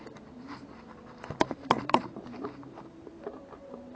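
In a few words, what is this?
handling noise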